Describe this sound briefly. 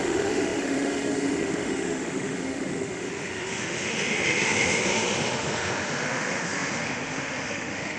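Trains moving through a station on the rails: a passing train rumbles and rattles over the track.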